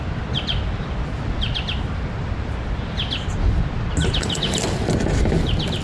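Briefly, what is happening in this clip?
Hands mixing and kneading wet bread dough in a stainless steel bowl, making scattered soft clicks and knocks.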